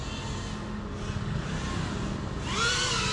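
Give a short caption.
Small FPV racing drone's motors whining as it flies around, rising and falling in pitch several times as the throttle changes, over a steady low rumble.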